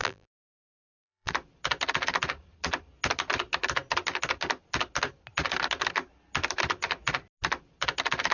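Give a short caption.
Keyboard typing.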